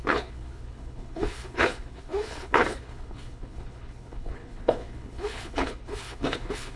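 Hand trigger spray bottle of Birex intermediate-level disinfectant spraying a fine mist in repeated short hissing squirts, about eight of them, each with a faint chirp just before it. This is the second spray, the disinfecting step, meant to wet each surface.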